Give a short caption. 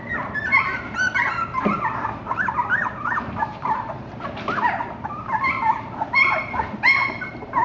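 A litter of newborn puppies crying, many short high squeaks and whimpers overlapping, as they crawl in search of their mother.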